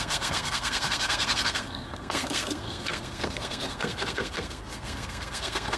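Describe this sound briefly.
Detailing brush and towel scrubbing a dirty engine, in quick scratchy strokes. Several sharp clicks and knocks are scattered through.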